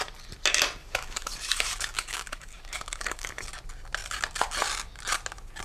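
Packaging being torn open and crinkled by hand, with scattered clicks and rustles, as a new servo is unpacked.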